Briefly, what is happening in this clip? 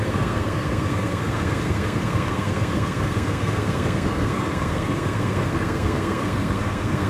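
Hotpoint tumble dryer running with its drum turning: a steady hum with a constant higher tone above it.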